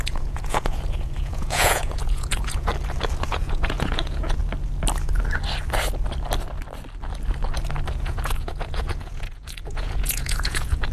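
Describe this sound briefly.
Close-up eating sounds: biting and chewing soft steamed dumplings, with many short wet mouth clicks, and wooden chopsticks tapping and scraping a plastic takeaway box. A steady low hum runs underneath.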